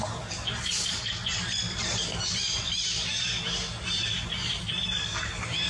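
Many short, high-pitched chirps and squeaks in quick succession, over a faint steady hum.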